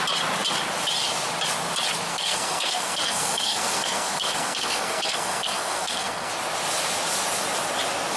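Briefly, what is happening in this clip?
Cooking utensils clinking and scraping at a noodle stall, in many quick, sharp strokes.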